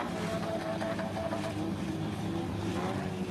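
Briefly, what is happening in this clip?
Several old car engines revving hard and falling back as battered race cars slide and spin their wheels on a muddy track.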